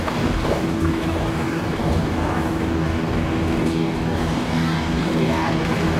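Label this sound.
boat engine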